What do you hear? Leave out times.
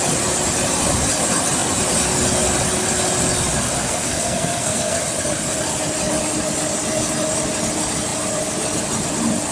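SK-5 Niva combine harvester running while it harvests: a steady, loud mechanical din of the diesel engine, the threshing gear and the straw chopper.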